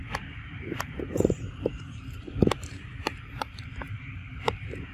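Scattered sharp clicks and taps close to the microphone, about seven in five seconds, from a young macaque moving about right at the camera. They sit over a steady hiss of forest background.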